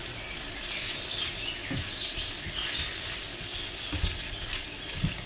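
Chicken livers frying quietly in a nonstick pan with a faint, uneven sizzle, and a few soft knocks of a spatula against the pan as the pieces are cut smaller.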